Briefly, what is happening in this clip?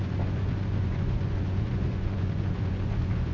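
Steady low hum with an even hiss over it, unchanging throughout: the background noise of an old film soundtrack, with no distinct working sounds standing out.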